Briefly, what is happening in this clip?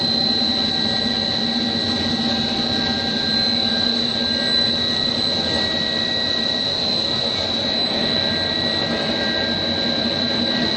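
Pet-chew extrusion line running.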